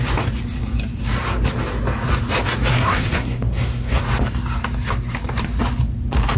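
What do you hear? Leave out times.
Paper journal pages and clips being handled: faint rustling of paper with a few scattered light clicks.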